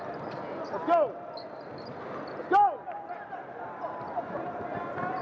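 Basketball being bounced on a hardwood court during play, with players' voices calling out around it. Two short, loud sounds that rise and fall in pitch stand out about one and two and a half seconds in.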